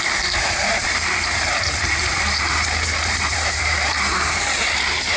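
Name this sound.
compressed air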